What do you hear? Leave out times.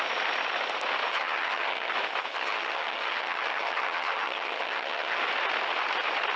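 Wind rushing past the microphone in an open-cockpit biplane in flight: a steady hiss with light crackling.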